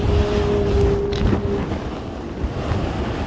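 Rumbling, rustling noise of a covered microphone being rubbed or shifted, with a faint steady tone lasting about a second and a half, starting a little under half a second in.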